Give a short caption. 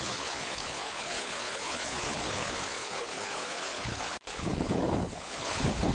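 Strong wind rushing over the camcorder's microphone above a choppy sea, a steady noisy rush throughout.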